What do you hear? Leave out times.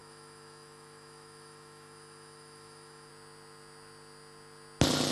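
Dead air on the event's sound feed.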